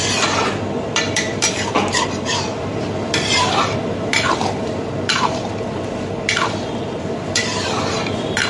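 A long metal ladle stirring and scraping thick korma gravy in a large steel kadai, a dozen or so irregular scrapes and knocks against the pan over a steady low hum.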